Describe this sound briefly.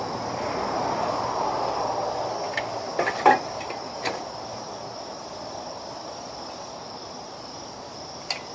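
A steady high-pitched insect chorus, typical of crickets.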